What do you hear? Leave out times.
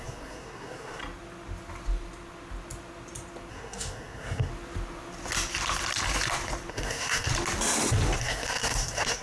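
Close-miked eating sounds over a bowl of jjamppong noodle soup.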